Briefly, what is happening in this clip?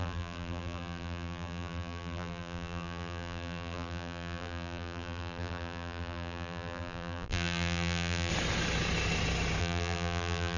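2009 Hyundai Porter II pickup's diesel engine idling steadily.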